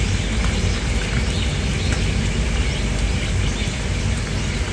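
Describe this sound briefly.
Outdoor ambience on a rainy day.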